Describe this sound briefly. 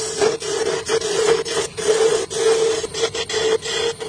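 Wood lathe turning a wooden goblet.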